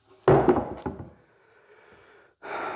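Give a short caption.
Heavy walnut slab set down into a wooden flattening jig.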